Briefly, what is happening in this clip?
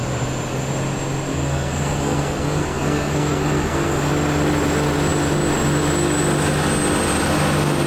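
Dodge Ram diesel pickup pulling a weight-transfer sled at full throttle: the engine drones steadily under heavy load and grows slowly louder through the pull, with a high turbo whistle climbing gradually in pitch.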